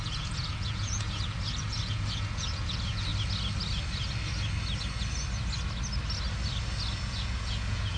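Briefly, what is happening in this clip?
Diesel freight train hauled by three locomotives approaching, a steady low engine rumble that grows gradually louder as it comes closer.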